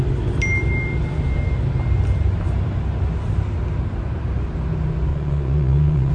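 Steady low rumble, with a short high beep starting about half a second in.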